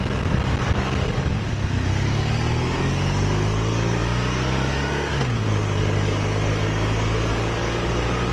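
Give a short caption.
BMW R1200RT's boxer twin engine pulling the motorcycle up through the gears, its pitch rising under throttle and dropping at each upshift.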